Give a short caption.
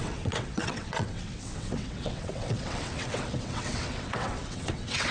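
Pages of a thick old book and loose papers being handled and turned on a wooden table.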